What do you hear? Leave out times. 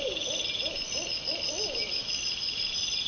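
Night insects, crickets, chirping in high-pitched repeating pulses, several rhythms overlapping.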